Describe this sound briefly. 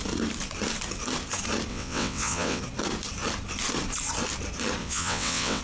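Crushed white ice crunching as it is bitten, chewed and squeezed by hand.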